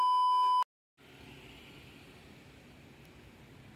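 TV colour-bars test tone: a single loud, steady beep lasting under a second that cuts off abruptly. After a brief silence, steady street noise with traffic follows.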